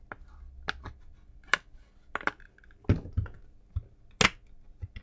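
Plastic latches of a PocketBook 614 e-reader's snap-on back cover clicking loose one after another as the cover is pried off, about six sharp clicks roughly a second apart.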